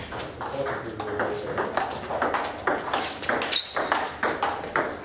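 Table tennis rally: the celluloid/plastic ball clicking in quick succession off the bats and the table, about four to six clicks a second.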